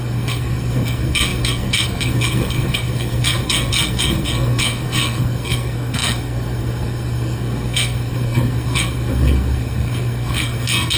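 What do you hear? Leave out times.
A metal hand tool working inside a Moen Posi-Temp shower valve body gives short runs of quick metallic clicks, a few times over, against a steady low hum.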